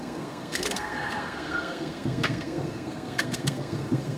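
A kitchen knife slitting small brinjals (eggplants) into quarters, held in the hand: a few faint, sharp clicks and soft cuts, spaced out.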